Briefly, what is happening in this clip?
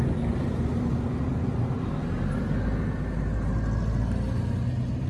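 A motor vehicle's engine passing on the road.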